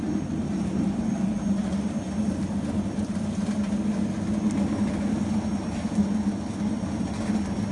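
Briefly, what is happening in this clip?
Stainless-steel peeling machine running with a steady low hum and rumble.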